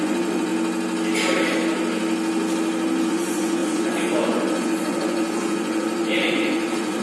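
Hydraulic pump of an FIE universal testing machine running with a steady hum while its load valve is opened to put tension load on the specimen, with a few brief soft hisses.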